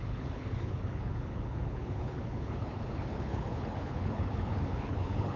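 Steady low rumble of a motor vehicle running close by, mixed with general street traffic noise.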